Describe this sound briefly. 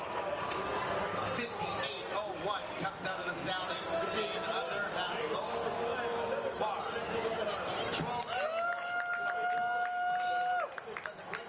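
Arena crowd noise: many indistinct voices shouting and cheering together.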